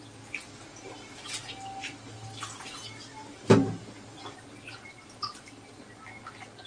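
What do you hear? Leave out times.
Wet chunks of chopped raw fish being handled and dropped into a plastic strainer basket over a sink bowl: scattered drips and light plastic clicks.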